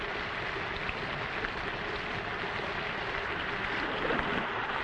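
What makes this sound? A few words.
frying food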